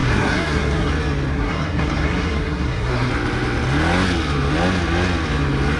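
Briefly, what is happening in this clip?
Snowmobile engine revving up and down repeatedly as the sled ploughs through deep powder.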